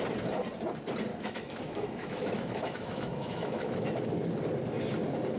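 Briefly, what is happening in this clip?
JR Kyushu 787 series electric train heard from inside the passenger cabin while running at speed: wheels drumming on the rails with irregular rail-joint clicks.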